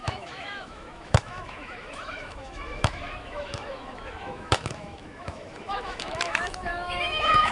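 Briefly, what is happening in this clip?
Beach volleyball being played.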